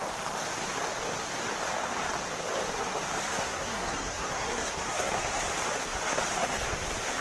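Steady rushing hiss of wind across the microphone, with low rumbling buffets joining from about five seconds in.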